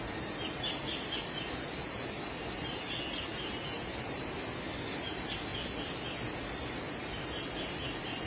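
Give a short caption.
Insects calling.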